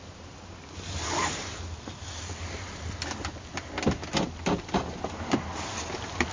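Light clicks and knocks of a hand working a Volkswagen Golf's interior door handle and trim, then, near the end, the driver's door opening and letting in a rise of outside wind noise.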